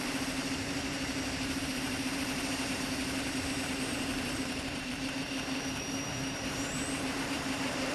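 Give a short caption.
Tricopter's electric motors and propellers buzzing steadily, picked up by the onboard camera's microphone, with a constant low hum, a rushing hiss, and a thin high whine that slides up and down in pitch with the throttle several times.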